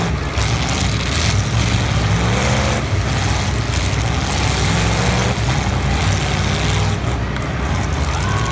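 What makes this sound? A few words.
car engine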